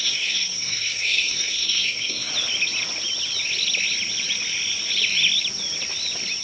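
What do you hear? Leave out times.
Insects chirring, a dense shimmering chorus with two thin steady high tones above it.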